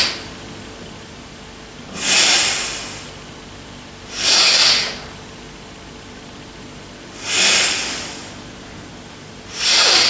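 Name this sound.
breathing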